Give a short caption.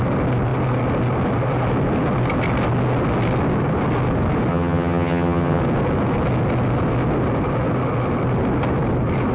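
Loud, steady wind noise on the microphone of a camera carried on a moving bicycle, with a steady low hum beneath it.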